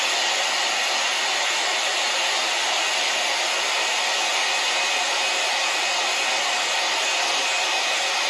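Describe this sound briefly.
iTeraCare THz wand's built-in fan blowing steadily, a hair-dryer-like rush of air at an even level.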